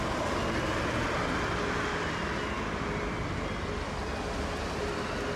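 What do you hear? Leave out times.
Steady rumble of a diesel-hauled train and nearby traffic, swelling louder a few times as vehicles pass, with a few faint high squeals that slide in pitch.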